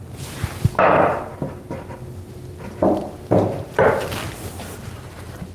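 Plywood knocking against plywood as a sawhorse top is set onto its glued end pieces and pressed into its notches: four sharp knocks, the loudest about half a second in and three more between about two and a half and four seconds in.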